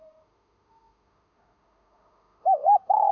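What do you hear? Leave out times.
Spotted dove cooing.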